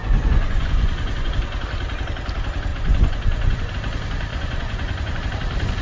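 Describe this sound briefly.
Motorcycle engine running at low speed as the bike rolls along a dirt road, a steady low rumble that swells briefly a couple of times.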